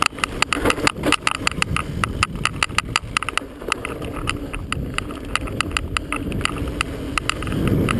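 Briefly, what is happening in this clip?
Chest-mounted action camera rattling and knocking in its mount, a rapid, uneven run of clicks, over the steady rumble of wind and mountain-bike tyres on a dirt trail descent.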